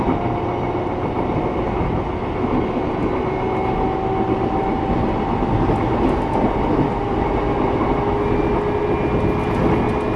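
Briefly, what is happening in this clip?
E129 series electric multiple unit running between stations: a steady rumble of wheels on rail, with the whine of its Toyo IGBT-VVVF traction motors and gears slowly rising in pitch, and faint clicks from the track.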